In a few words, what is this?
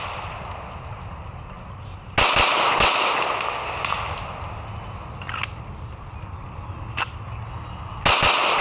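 pistol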